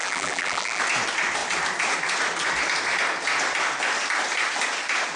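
Audience applauding, with many hands clapping at once in a dense, steady patter.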